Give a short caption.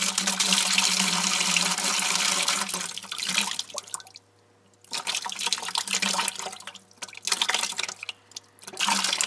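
Clear water pouring from the Oliver 770's loosened oil-pan drain plug and splashing into a drain pan. It starts as a lighter trickle, becomes a full stream, and breaks off briefly a couple of times. Water rather than oil coming out of the crankcase is the sign of water in the engine.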